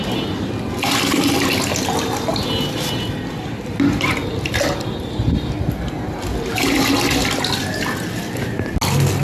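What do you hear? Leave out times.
Water poured from a plastic mug over a child's head in several pours, splashing onto a plastic sheet and into a basin, to cool a fever.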